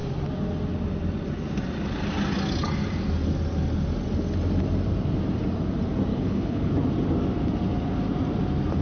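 Car engine and road noise heard from inside the cabin while driving through town, a steady low rumble.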